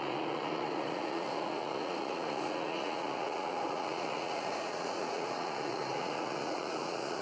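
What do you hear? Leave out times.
Airliner engines at close range.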